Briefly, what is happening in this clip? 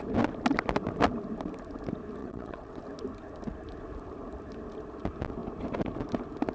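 Underwater sound picked up by a camera below the surface while snorkeling over a coral reef.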